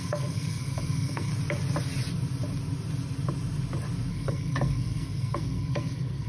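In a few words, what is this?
frying pan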